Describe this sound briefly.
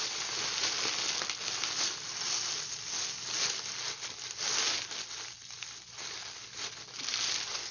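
Newspaper crinkling and rustling as leafy greens are wrapped in it, in spells broken by short pauses.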